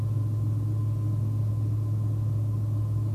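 A steady, deep, low drone with a faint thin high tone above it, holding level without change: the ominous suspense drone of a horror film soundtrack.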